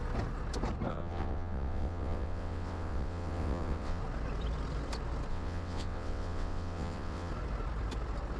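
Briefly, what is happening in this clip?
Backhoe loader's diesel engine running steadily under work, heard from inside the cab, with scattered clicks and knocks over it.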